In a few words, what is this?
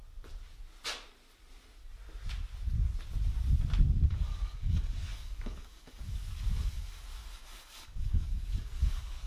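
rifle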